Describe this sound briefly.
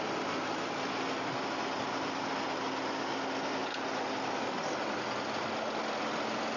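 Large Fendt tractor's diesel engine running steadily as the tractor pulls a reversible plough through wheat stubble.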